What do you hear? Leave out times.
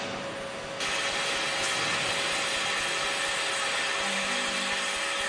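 Victorian steam beam engine running: a steady hiss of steam with a constant hum through it.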